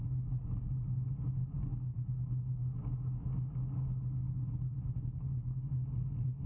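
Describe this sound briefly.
Loud, steady wind buffeting the microphone of a camera mounted on a racing bicycle, a low rumble that never lets up.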